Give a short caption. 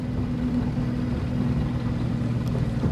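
Motorboat engine running steadily while the boat is under way, a constant low drone with a steady hum.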